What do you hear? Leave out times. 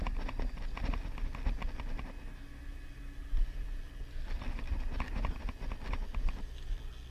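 Fly line and reel working during the fight with a hooked fish.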